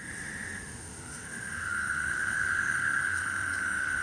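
Chorus of frogs calling steadily in a dense, continuous drone, growing louder about one and a half seconds in, with a thin high steady insect-like buzz above it.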